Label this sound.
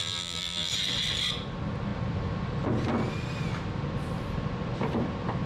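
rotary tool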